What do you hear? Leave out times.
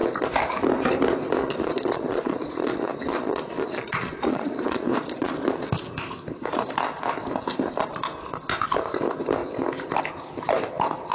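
Close-miked crunching of baked terracotta clay being bitten and chewed, a dense, continuous run of short, sharp crunches.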